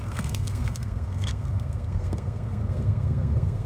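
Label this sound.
nest rustling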